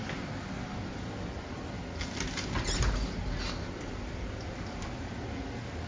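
Louvered bifold pantry doors being pulled open: a cluster of light clicks and rattles about two seconds in, with a low bump about three seconds in.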